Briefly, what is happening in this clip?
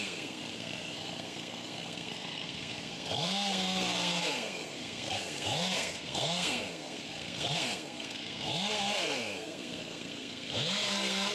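Petrol chainsaw idling and being revved in about a dozen short bursts, each rising in pitch and dropping back to idle.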